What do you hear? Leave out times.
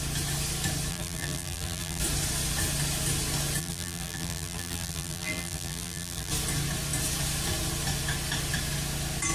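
Minced pork and garlic stir-frying in hot oil in a frying pan: a steady sizzle with a few light clicks now and then.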